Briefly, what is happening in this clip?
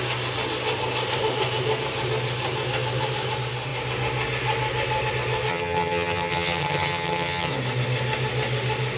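Single-disc rotary floor scrubber running steadily over a soaked, soapy rug: a constant low motor hum with the wet scrubbing noise of the spinning head working the pile.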